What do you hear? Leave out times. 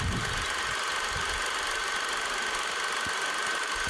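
Wind buffeting the microphone outdoors, a steady rushing with low rumbling gusts.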